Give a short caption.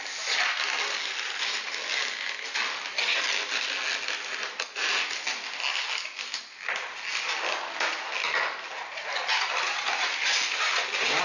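Turquoise latex twisting balloon squeaking and rubbing constantly as it is handled and twisted, with many short sharp squeaks.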